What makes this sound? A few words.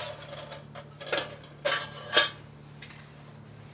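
object handling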